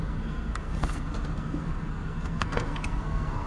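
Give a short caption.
Mercedes-Benz CLS 350's V6 idling, heard from inside the cabin as a steady low hum, with a few light clicks scattered through it.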